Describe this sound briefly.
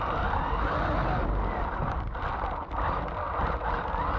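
Electric RC rally car driving hard on pavement, heard from a camera mounted on the car: a loud, steady rush of tyre, wind and drivetrain noise with a motor whine that rises and falls as the throttle changes.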